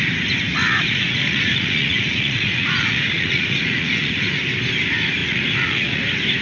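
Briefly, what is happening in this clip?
Dense outdoor chorus of birds chattering steadily, with scattered short chirps standing out, over a low background rumble.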